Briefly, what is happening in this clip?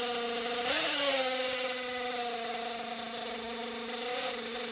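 Small nitro glow engine of a 1/8-scale nitro truggy running on its first fuel fill while its carburettor is tuned, with several short revs.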